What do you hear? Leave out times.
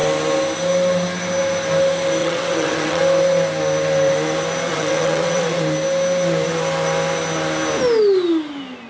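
Electrolux Intensity upright vacuum cleaner running loud and steady with its suction motor and brush roll on, being pushed over carpet. The owner suspects it may just be that noisy.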